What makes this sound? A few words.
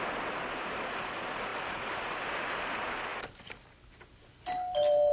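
doorbell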